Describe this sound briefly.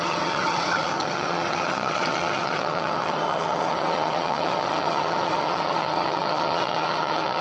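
Electric feed pellet mill running steadily under load, a constant motor-and-die drone as pellets are pressed out of the die and down the discharge chute.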